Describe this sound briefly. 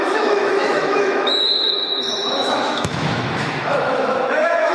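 Futsal game in a reverberant gym hall: players calling out, with the thuds of the ball being kicked and bounced on the floor.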